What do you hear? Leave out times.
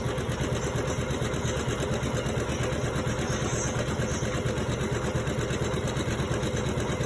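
Computerized embroidery machine stitching steadily, its needle running in a fast, even rhythm.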